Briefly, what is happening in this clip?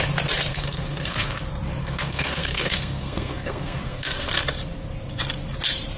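Irregular small clicks, taps and clatter of a Samsung J1 phone's bare circuit board and plastic parts being handled and set on a wooden table.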